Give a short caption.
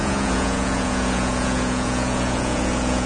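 John Deere 5310 tractor's three-cylinder diesel engine running steadily under heavy load, dragging two disc harrows through the soil.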